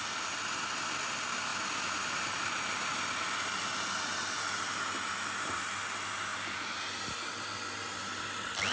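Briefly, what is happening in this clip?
Rotary grinder with a mounted grinding stone running against the cast-iron inlet port of a classic Mini A-series cylinder head, a continuous grinding rasp.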